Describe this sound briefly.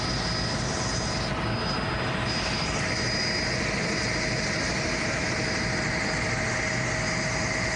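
Helicopter in cruising flight heard from inside the cabin: a steady, loud engine and rotor drone with a constant high whine over it.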